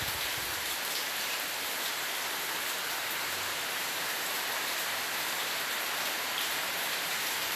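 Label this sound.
noise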